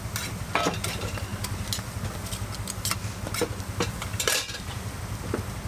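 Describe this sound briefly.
Ramly burger patties sizzling on a steel flat-top griddle, with metal tongs clicking and scraping against the plate in sharp, irregular strokes over a steady low hum.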